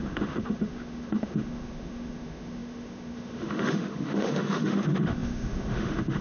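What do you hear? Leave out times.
Handling noise.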